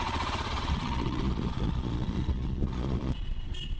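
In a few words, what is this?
motorcycle engine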